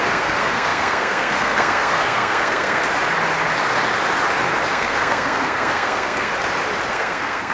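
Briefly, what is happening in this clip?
Audience applauding.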